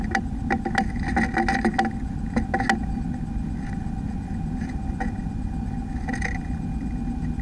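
A blue tit moving inside a wooden nest box: a quick, uneven series of sharp taps and scratches against the box for about three seconds, the loudest near the end of the run. A steady low hum runs underneath.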